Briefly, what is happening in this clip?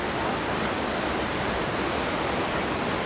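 Ocean surf breaking and washing up a sandy beach.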